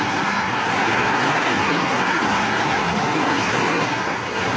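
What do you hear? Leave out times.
Metro-North M8 electric multiple-unit train running past the platform: a steady rush of wheels on rail.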